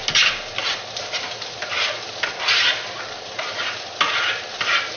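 Spoon scraping cauliflower mash out of a mixing bowl into a baking pan: a series of irregular wet scrapes, with a few sharp knocks of the utensil against the dish.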